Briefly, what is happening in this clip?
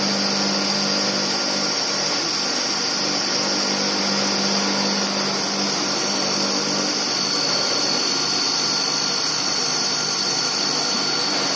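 Stainless-steel colloid mill running, its high-speed rotor and stator grinding a paste: a steady motor whine over a low hum.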